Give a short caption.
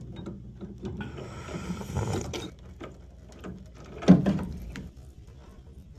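Scattered metal clicks, taps and scraping of hand-tool work as the copper pipe is cut to take out the zone valve.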